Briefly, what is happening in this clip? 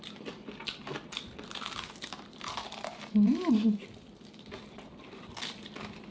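Crispy deep-fried pork knuckle skin being bitten, chewed and pulled apart, with a constant run of sharp crackles and crunches close to the microphone.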